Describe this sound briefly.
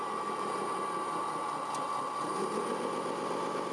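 Radio-controlled Komatsu wheel loader working: its engine sound revs up and down again and again, over a steady high whine.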